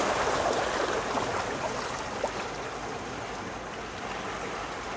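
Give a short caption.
Sea waves lapping and washing, with two louder surges.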